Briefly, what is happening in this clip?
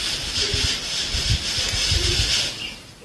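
Semolina grains hissing and rustling as they are shaken and rubbed through a wooden-rimmed drum sieve, sifting out the fine flour.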